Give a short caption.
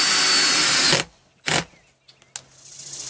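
DeWalt cordless drill driving screws into a composite trim board.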